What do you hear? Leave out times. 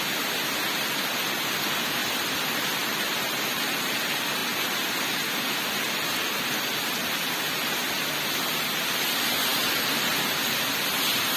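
Heavy rain falling steadily on a paved road, a dense even hiss.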